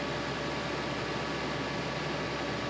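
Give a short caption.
Crop sprayer's engine running steadily at a constant speed: a dense, even drone with a few steady humming tones on top, unchanging throughout.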